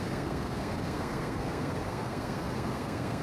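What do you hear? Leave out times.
Steady rushing of a fast-flowing salmon creek's rapids, an even wash of water noise.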